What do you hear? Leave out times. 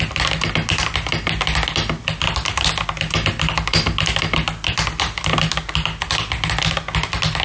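Continuous fast typing on an AULA F3032 gasket-mount mechanical keyboard with pre-lubed AULA tactile switches and transparent PC keycaps: a dense run of solid-sounding keystrokes.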